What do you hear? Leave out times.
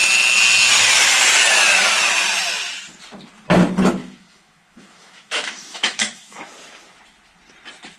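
Hand-held electric drill spinning a valve-seat grinding stone against a 45-degree diamond dressing tip, redressing the stone's face.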